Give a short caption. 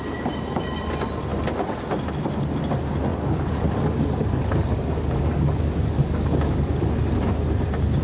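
Narrow-gauge steam train heard from on board: a steady low rumble with the clickety-clack of wheels over the rail joints.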